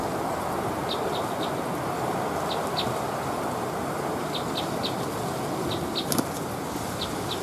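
Small songbirds calling: short, high chirps in twos and threes every second or so over a steady background hiss. A single sharp tap comes near the end.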